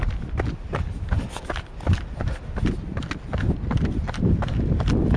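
Running footsteps on a dirt forest trail, a quick, even stride of about three steps a second, close to the microphone of a camera carried by the runner.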